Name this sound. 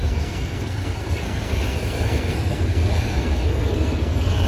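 train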